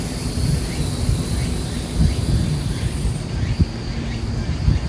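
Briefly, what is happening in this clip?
Insects calling in woodland.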